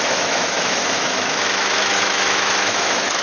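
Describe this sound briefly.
A gas-engine inflator fan runs steadily, blowing air into a hot-air balloon envelope during cold inflation, with voices in the background.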